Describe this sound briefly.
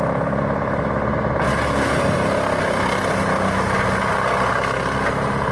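A large trailer woodchipper of about 200 hp runs steadily under load as eucalyptus trunks and branches are fed through it. Over the engine comes a dense rushing, rattling noise of wood being chipped and blown out of the discharge chute.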